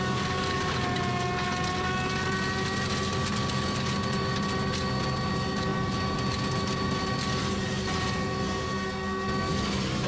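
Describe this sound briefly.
ASV RT-120F compact track loader running a Prinoth M450s forestry mulcher, heard from the operator's seat.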